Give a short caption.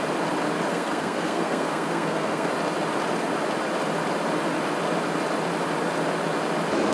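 Steady in-flight noise inside a KC-135R Stratotanker's boom operator area, a constant rush of airflow and engine noise.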